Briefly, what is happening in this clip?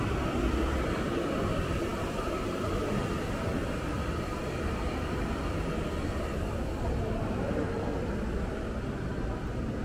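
Indoor shopping-mall ambience: a steady low rumble in the large hall with a faint murmur of distant voices.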